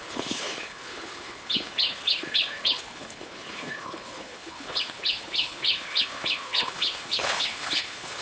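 A bird calling in quick runs of short high notes, about four a second: a run of five, then after a pause a longer run of about ten. Fainter gliding tones sound underneath.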